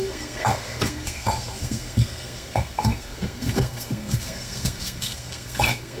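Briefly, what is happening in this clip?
Small objects being handled and set down on a dresser top: scattered light clicks and knocks.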